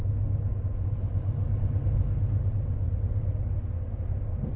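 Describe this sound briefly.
Interior of a moving Korean wide-area seated express bus: a steady low engine and road rumble, with a fainter whine that slowly drops in pitch.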